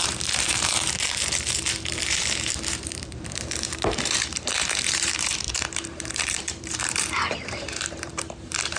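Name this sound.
handling noise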